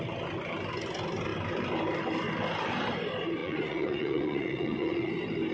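Diesel engines of a JCB 3DX backhoe loader and a Mahindra 575 DI tractor running steadily, with a steady mid-pitched hum over the engine noise.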